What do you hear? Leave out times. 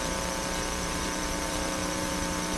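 Steady electrical hum with a constant hiss and nothing else: the empty soundtrack of a silent archival film transfer.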